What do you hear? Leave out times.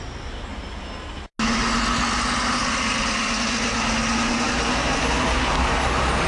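Road traffic heard from inside a taxi: low, steady cabin and engine noise while it sits in stopped traffic.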